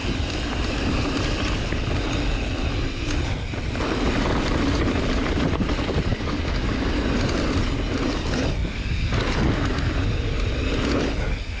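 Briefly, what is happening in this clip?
Mountain bike riding fast down a dirt trail: steady rushing wind noise on the action camera's microphone over the rumble of the tyres, with occasional knocks as the bike hits bumps.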